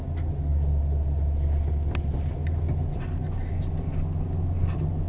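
Chevrolet Silverado 3500 pickup's engine running steadily, a low even rumble heard from inside the cab.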